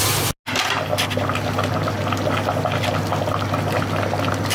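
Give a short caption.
Goat-trotter paya broth boiling hard in an opened pressure cooker pot, bubbling and crackling steadily.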